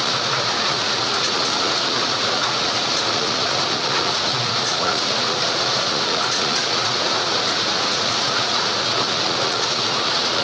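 Dog treadmill running steadily under a running dog: an even rushing whir with a low motor hum underneath.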